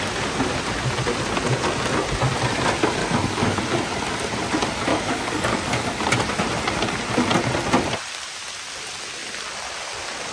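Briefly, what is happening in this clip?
Heavy rain falling on the trees, a steady hiss with scattered sharp drop hits.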